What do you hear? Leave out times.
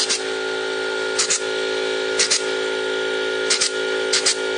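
Pneumatic clip gun firing clips onto the wire mesh of a chicken cage: sharp snapping clicks, often in quick pairs.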